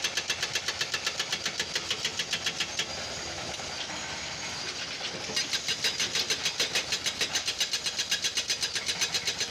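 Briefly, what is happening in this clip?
Diesel engines of heavy earthmoving machines running steadily.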